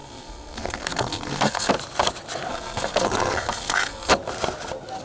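Irregular knocks and clicks of the camera being handled and moved about, the loudest about four seconds in, over a steady background noise.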